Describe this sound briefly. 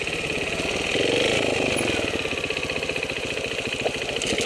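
Trials motorcycle engine heard from on board, opened up in repeated short bursts of throttle with lower running between, as the bike is picked through rough ground.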